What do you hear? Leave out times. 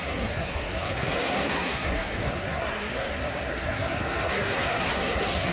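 Small waves breaking and washing up a sandy shore in a steady wash of surf, with wind rumbling on the microphone.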